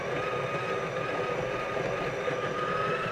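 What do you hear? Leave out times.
Breville Barista Pro's built-in conical burr grinder running steadily as it grinds an 18 g dose of coffee beans for espresso.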